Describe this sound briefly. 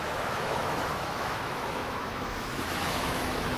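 Steady vehicle noise: an even, low rumble with a hiss over it, without any distinct events.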